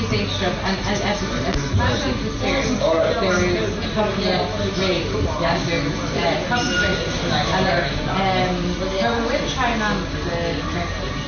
chatter in Irish pub
chatter, ireland, people, pub, women